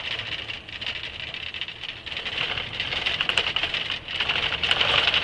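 Truck driving over a rough gravel track, heard from inside the cab: a low engine rumble under a dense crackle and rattle of gravel under the tyres and the shaking cab, growing louder toward the end.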